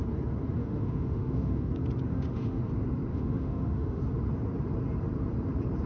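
Airliner cabin noise: a steady, low rumble of engine and air noise heard from inside the passenger cabin.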